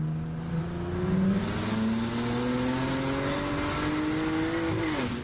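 BMW 335i's single-turbo N54 straight-six under full throttle, boost turned up to around 30 psi, heard from inside the cabin. The engine note climbs steadily for about five seconds, then drops sharply near the end as the throttle is lifted.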